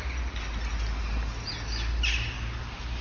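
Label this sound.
outdoor ambience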